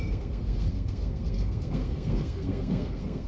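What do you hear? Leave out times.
Historic tram running along city tracks, heard from inside its wooden car: a steady rumble of wheels and motor with scattered knocks over the rails, and a few short high tones now and then.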